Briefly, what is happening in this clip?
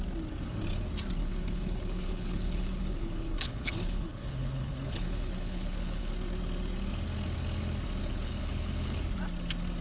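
Tractor's diesel engine running inside the cab, rising and easing with load as the front loader works through snow, with a few short knocks and clatters.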